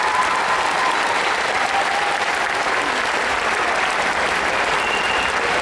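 Large theatre audience applauding steadily and loudly at the end of a performance.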